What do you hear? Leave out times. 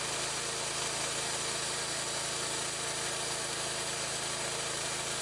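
Gasoline engine of a portable two-post bandsaw mill running steadily under load while the band blade saws lengthwise through a log.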